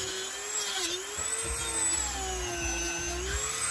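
Dremel rotary tool cutting into a plastic hose end: a steady high whine whose pitch dips briefly about a second in and sags again around three seconds as the spinning bit bites into the plastic.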